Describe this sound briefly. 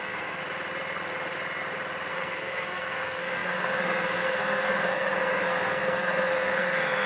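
Boat outboard motor running under way.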